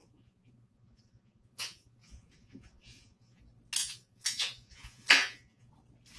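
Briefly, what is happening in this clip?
Close eating sounds: wet mouth smacks and chewing on barbecue-sauced ribs, with fingers being licked, coming as irregular short sharp smacks with pauses between.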